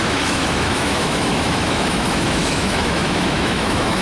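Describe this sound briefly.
Freight cars of a passing train rolling by on the track, their wheels on the rails making a loud, steady noise.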